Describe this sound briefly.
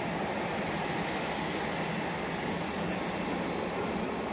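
Boeing 777-200ER's twin GE90 turbofans going to takeoff thrust.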